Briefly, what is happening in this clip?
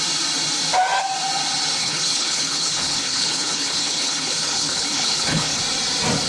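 GWR 5700 Class pannier tank steam locomotive hissing loudly and steadily with escaping steam.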